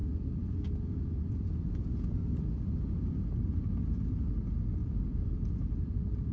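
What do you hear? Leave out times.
Cabin rumble of an Airbus A320-family airliner landing and rolling out on the runway, heard from a window seat over the wing: a loud, steady low rumble with a steady engine hum.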